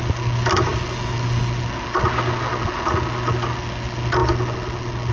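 A handmade toy ceiling fan built from plastic construction pieces is handled and turned by hand, giving four short, sharp plastic clicks at uneven intervals over a faint, steady low hum.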